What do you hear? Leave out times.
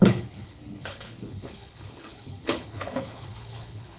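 Scattered plastic knocks and clatters from handling and lifting off the back cover of a flat CRT television.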